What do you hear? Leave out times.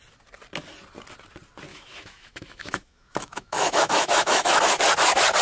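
Coconut shell being sanded by hand on sandpaper.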